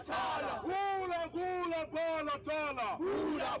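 Voices chanting loud, rhythmic 'ooh, bala-tala' calls in unison, each call rising and falling over about half a second.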